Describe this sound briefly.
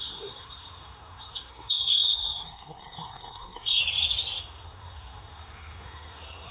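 Garden songbirds singing several loud bursts of high, rapid phrases, with quieter chirps between them.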